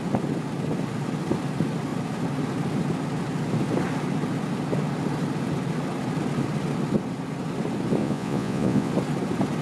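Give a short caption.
2014 Mustang GT's 5.0 L Coyote V8 with Roush axle-back mufflers cruising at a steady speed, heard from inside the cabin as a steady low exhaust drone. One brief sharp click late on.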